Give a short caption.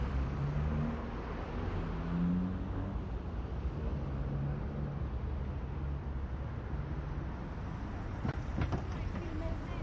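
City street traffic: cars and trucks passing on a multi-lane road, tyre and engine noise swelling as each one goes by, over a steady low engine hum.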